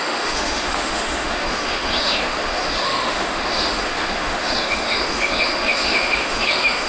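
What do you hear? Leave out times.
Outdoor ambience.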